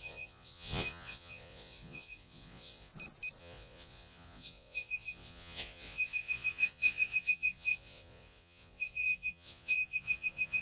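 Handheld metal-detecting pinpointer beeping with short, high beeps at one pitch, at times in rapid runs, as it is probed through dug soil and picks up a metal target. A few knocks from the digging come in between.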